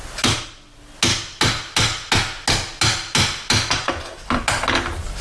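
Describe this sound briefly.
Quick series of hammer blows on the drill press's electric motor, knocking at its rear end housing to free it from the shaft.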